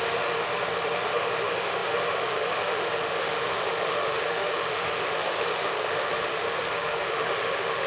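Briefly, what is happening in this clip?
Claas combine harvester running steadily while cutting standing crop, its engine and threshing machinery making a loud, even mechanical noise.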